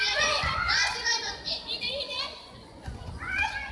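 Children's high-pitched voices shouting and calling out in quick overlapping bursts, with a short thump just before the end.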